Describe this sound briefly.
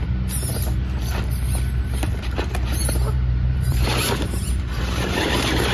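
Axial Capra RC rock crawler's electric motor and drivetrain whirring as it crawls over rocks.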